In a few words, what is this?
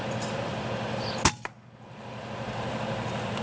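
air rifle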